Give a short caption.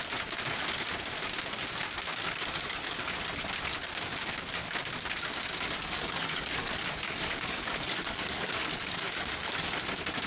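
Marble-sized hail pelting dry fallen leaves and the ground: a dense, steady clatter of countless small ticks.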